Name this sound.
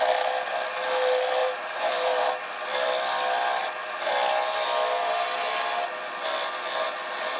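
wood lathe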